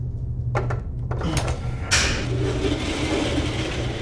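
Old lift's machinery: a steady low hum with a click about a second in, then a mechanical whirr that starts suddenly about two seconds in and cuts off just before the end.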